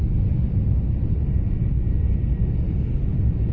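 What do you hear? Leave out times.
Cabin noise of a Shinkansen bullet train running at speed: a steady, loud low rumble with a faint high whine that slowly falls in pitch.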